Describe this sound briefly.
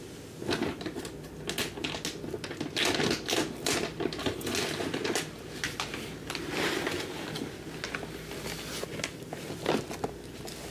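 Guinea pig crunching and chewing raw carrot: irregular crisp clicks of biting and grinding, coming in bursts with short pauses between.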